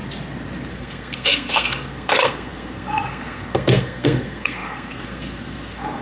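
Plastic eyeglass frames and a hard glasses case being handled: a handful of light, sharp clicks and taps as the frames are lifted out of the open case and turned in the hand, with quiet between them.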